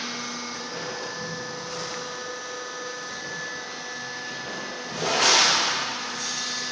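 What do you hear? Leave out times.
Sawdust pallet-block press machinery running with a steady electric-motor hum and whine.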